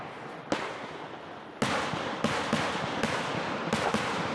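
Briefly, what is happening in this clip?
Aerial fireworks display.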